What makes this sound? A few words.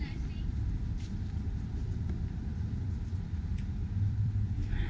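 traffic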